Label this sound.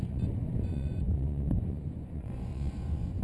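variometer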